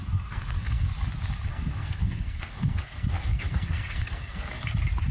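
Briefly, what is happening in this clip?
Irregular low rumble of wind buffeting the microphone, with a few faint scattered clicks.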